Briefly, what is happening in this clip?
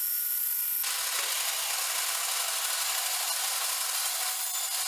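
Power saw running with a steady motor whine.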